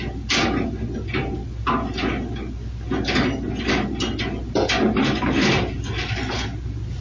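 Glass canning jars clinking and knocking against the rack and each other as they are lowered with a metal jar lifter into a water bath canner: irregular clicks throughout, the loudest knock about four and a half seconds in. A steady low hum runs underneath.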